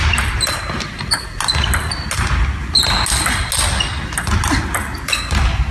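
Table tennis rally: the celluloid ball clicking sharply off rubber-faced paddles in forehand chops and drives and bouncing on the table, a quick irregular run of clicks echoing in a large gym hall. Short high sneaker squeaks on the wooden floor come between the strokes.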